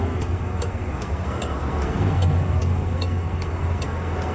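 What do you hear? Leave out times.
Jaguar I-Pace turn-signal indicator clicking steadily and evenly inside the cabin, over a low hum.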